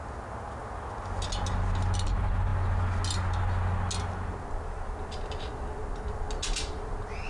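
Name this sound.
metal chain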